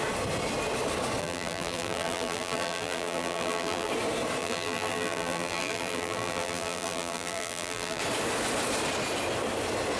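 Empty intermodal well cars of a freight train rolling past close by: steel wheels rumbling and clattering steadily on the rails, with a thin steady wheel squeal over the top.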